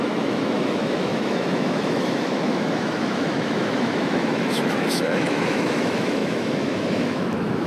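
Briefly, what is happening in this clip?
Ocean surf washing up a sandy beach: a steady rushing wash of waves at the waterline.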